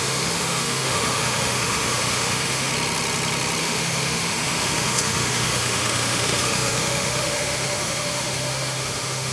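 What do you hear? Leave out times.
New Holland (Fiat) 480 Special tractor's three-cylinder diesel engine running steadily while the tractor drives and works.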